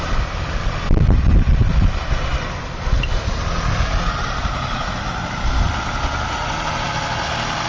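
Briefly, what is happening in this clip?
Land Rover Discovery 4 engine running at low revs as it crawls across a grassy off-road slope.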